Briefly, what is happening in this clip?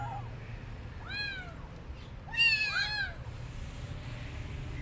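Kitten meowing.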